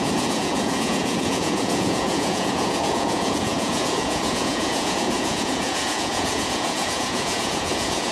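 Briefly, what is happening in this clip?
Ride-on scale live steam train rolling through the woods behind its steam locomotive: a steady rattle and clatter of small steel wheels on the rails, with many fine clicks.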